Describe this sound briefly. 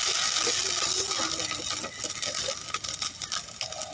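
Oil sizzling in a clay kadai as food fries and is stirred with a wooden spatula.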